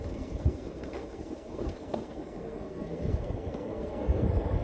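Wind noise on the microphone and tyre rumble from a moving electric scooter on a paved path, getting louder about three seconds in.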